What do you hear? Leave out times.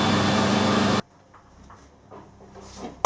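Metal lathe running.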